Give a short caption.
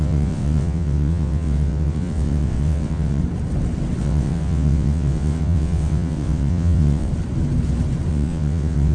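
Car driving on a wet road in heavy typhoon rain: a steady low rumble of tyre and road noise mixed with rain on the car.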